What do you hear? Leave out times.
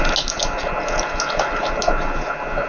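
Slime being mixed together by hand, giving irregular small clicks and squelches.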